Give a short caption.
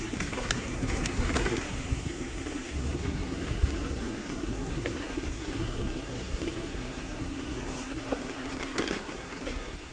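Mountain bike riding down a dirt and rock trail: tyres rolling over the dirt, wind buffeting the microphone, and scattered knocks and clicks from the bike as it hits bumps.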